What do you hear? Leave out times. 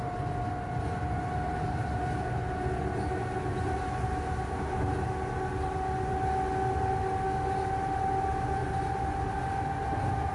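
Berlin S-Bahn class 485 electric train heard from inside the passenger car while under way: a steady low rumble of wheels and running gear.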